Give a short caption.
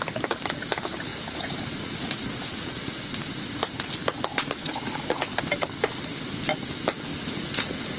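Food sizzling over a campfire, with scattered sharp clicks and brief clinks of metal cookware and utensils.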